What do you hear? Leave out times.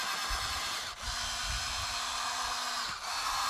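Small electric motors and gearboxes of radio-controlled construction models whining steadily, like a power drill.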